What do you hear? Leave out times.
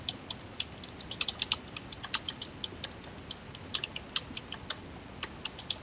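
Typing on a computer keyboard.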